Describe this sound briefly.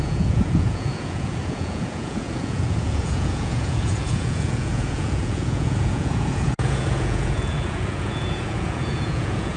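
Street traffic with small box trucks and vans driving past: steady engine rumble and tyre noise.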